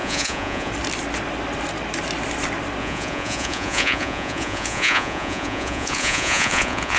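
Thin Bible pages being turned and rustled by hand, with irregular crinkles and flicks that bunch together near the end, over a steady low hum.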